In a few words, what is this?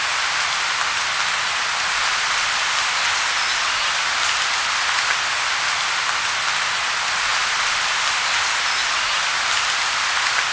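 ambient noise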